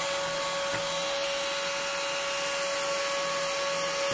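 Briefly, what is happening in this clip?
Battery-powered (cordless) vacuum cleaner running with a steady high whine while vacuuming a seed off a carpet.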